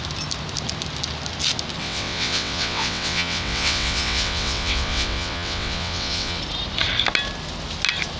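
Dogs' claws and paws ticking and pattering on a concrete path as two hounds walk along it, a steady scatter of light clicks, with two sharper clicks near the end.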